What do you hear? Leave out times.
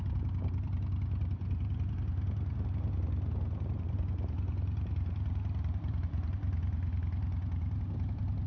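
Harley-Davidson Dyna Super Glide Custom's V-twin engine idling steadily through Python slip-on mufflers.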